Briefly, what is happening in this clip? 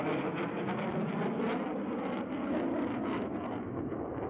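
F-16 fighter jet passing in afterburner: a loud, steady jet roar.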